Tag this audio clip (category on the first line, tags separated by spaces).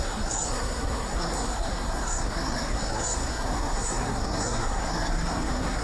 Soundscapes > Nature
artistic-intervention data-to-sound Dendrophone natural-soundscape raspberry-pi sound-installation